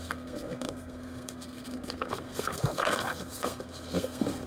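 A page of a picture book being turned by hand: paper rustling and sliding, loudest about three seconds in, with a few light clicks of handling around it.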